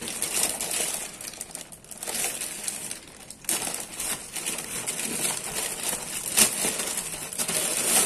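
Thin clear plastic bag crinkling and rustling on and off as it is pulled off a plastic food cover, with a few sharper crackles.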